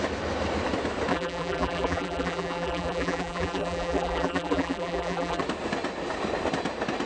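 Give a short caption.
Amtrak California Zephyr passenger train approaching and passing on an upgrade.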